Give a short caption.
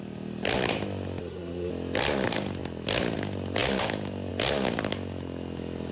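Tuned Honda ML's single-cylinder four-stroke engine, built up with a 79 mm piston, idling and revved in quick throttle blips, about two dozen times.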